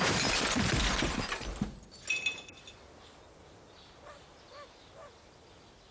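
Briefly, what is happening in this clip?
A person running full tilt into a closed glass patio door.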